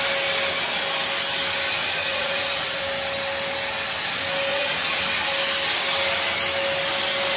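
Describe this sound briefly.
Prolux X8 Elite backpack vacuum running continuously: a steady rush of airflow with a steady motor whine, dipping slightly in level a couple of times.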